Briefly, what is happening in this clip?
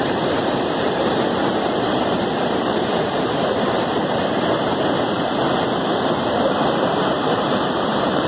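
River rapids and waterfall water rushing over rock ledges: a loud, steady, even rush of water.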